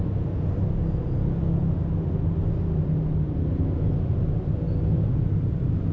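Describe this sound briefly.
Steady city street traffic noise: a continuous low rumble of cars going by on a busy road.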